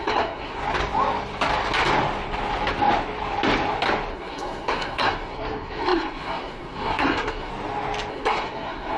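Irregular knocks and clatter of a vacuum cleaner's nozzle and hose bumping the floor and door frame as two terriers tussle with it, about a dozen sharp knocks over a faint steady hum.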